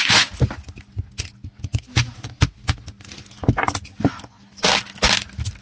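Small steel balls clicking against each other and rattling in a plastic basket: two longer rattling scrapes, one just after the start and one about four and a half seconds in, with scattered single clicks between.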